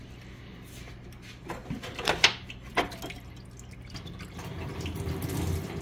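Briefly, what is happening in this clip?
Coolant dripping and trickling from the opened thermostat housing of a Jeep Cherokee's 4.0-litre engine.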